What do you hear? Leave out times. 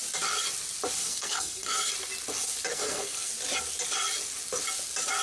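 Diced brinjal sizzling as it fries in oil in a kadai.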